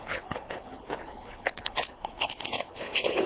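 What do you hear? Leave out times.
Mouth sounds of eating raw red shrimp: wet smacking, sucking and many small clicks as the shrimp is bitten and chewed.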